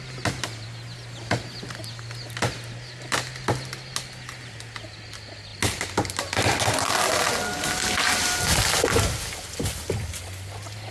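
Sharp single knocks, about one a second, then about four seconds of loud crackling and rustling.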